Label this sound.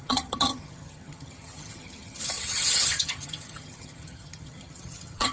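aluminum can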